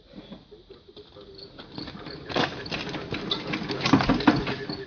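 Starting crank of a 1961 Zetor 25's two-cylinder diesel clattering and clanking as the engine is turned over by hand. The crank keeps jumping out, which the owner puts down to a nut that needs repair. The knocking builds from about two seconds in and is loudest near the end.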